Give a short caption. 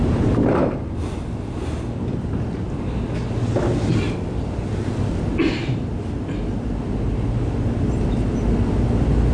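Steady low rumble of room background noise, with a few scattered soft knocks and clicks.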